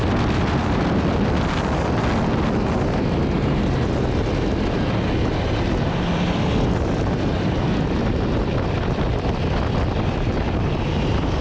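A 2018 Aprilia RSV4 RF's V4 engine running at speed on track, heard from a tank-mounted camera and largely buried under steady wind noise on the microphone.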